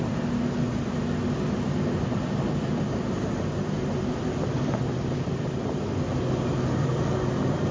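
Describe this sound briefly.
Diesel passenger train running along the track, heard from beside a moving carriage: a steady rumble of engine and wheels on rail with a low hum.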